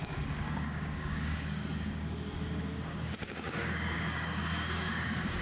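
A heavy vehicle's engine running steadily under load, with two short bursts of rapid gunfire, one just after the start and one about three seconds in.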